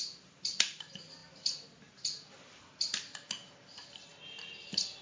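Wooden rolling pin rolling bhatura dough back and forth on a stone rolling board, giving sharp clicks and knocks at each stroke, roughly two a second and unevenly spaced, with a short lull in the middle.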